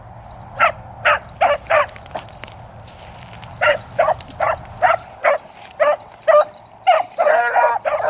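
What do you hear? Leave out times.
Two beagles baying on a scent trail.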